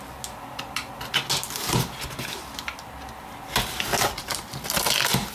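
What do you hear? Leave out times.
Cardboard shipping box being opened by hand: irregular scrapes, rustles and knocks as the flaps are pulled open and folded back and the boxed set inside rubs against the cardboard.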